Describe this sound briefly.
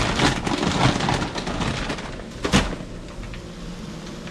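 Stovetop cooking: a steady hum and hiss with a few sharp clicks of utensils.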